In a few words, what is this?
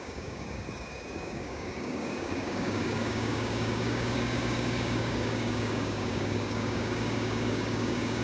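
car engine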